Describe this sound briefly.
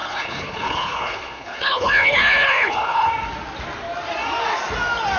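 A basketball being dribbled on a gym's hardwood court, heard amid a crowd's voices and shouts.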